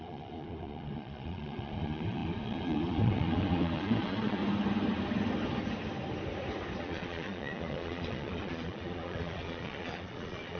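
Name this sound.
freight train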